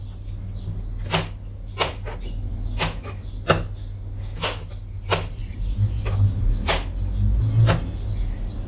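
Kitchen knife cutting green Thai eggplants into quarters on a plastic cutting board: sharp knocks as the blade goes through and hits the board, about one a second at an uneven pace.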